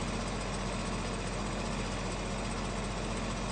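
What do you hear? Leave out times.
An RK compact tractor's diesel engine running steadily at idle, a low, even hum with no change in speed.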